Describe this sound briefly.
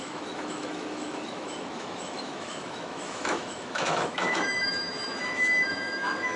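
Diesel railcar rolling slowly over jointed track.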